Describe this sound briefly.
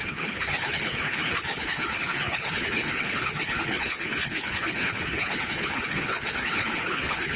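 Open freight wagons of a coal train rolling past close by: a loud, steady clatter and rumble of wheels on the rails, with no breaks.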